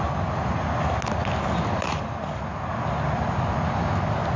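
A baseball smacking into a leather glove with a sharp pop about two seconds in: the pitcher catching the return throw. A couple of lighter clicks come just before it, over a steady outdoor background hiss.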